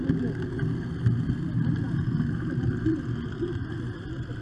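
Model train running along its track, a steady rumble and whir picked up by a camera riding on the train.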